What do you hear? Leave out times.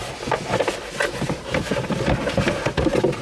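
Plastic glovebox of a Nissan Juke being worked back into its opening in the dashboard by hand: irregular plastic clicks, knocks and rattles, with a few sharper knocks among them.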